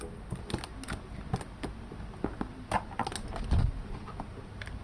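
Fingers handling a cardboard box as its top flap is prised open: a string of small irregular clicks and taps, with a duller knock about four seconds in.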